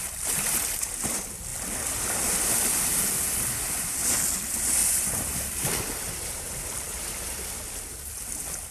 Close-up recording of waves at high tide late at night.
9 August, 23:06